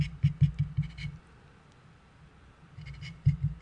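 Rapid clicks and soft knocks in two bursts, about a second each, with a quiet gap of about two seconds between.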